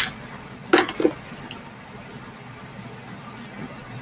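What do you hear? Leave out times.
Small plastic slime tub being opened by hand.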